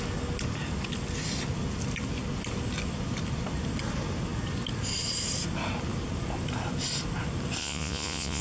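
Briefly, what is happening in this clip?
Steady low wind rumble on the microphone, with scattered sharp clicks and smacks from eating by hand.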